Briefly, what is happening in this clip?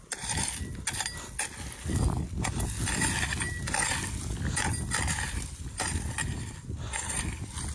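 Metal hoe blade chopping and scraping into stony, gravelly soil.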